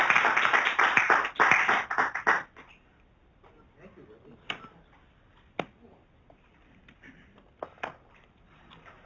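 Audience applauding at the close of a lecture, dying away about two and a half seconds in. After that the room is quiet apart from a few scattered small knocks and taps.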